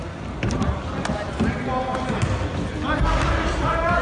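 A basketball bouncing on a hardwood gym floor during play, several irregular bounces with the heaviest thump about three seconds in, over voices echoing in the gym.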